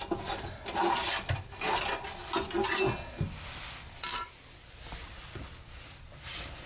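Thin sheet-metal exhaust band clamp being handled just off the pipe: metal scraping and rattling, then one sharp clank about four seconds in as it is set down on the concrete floor.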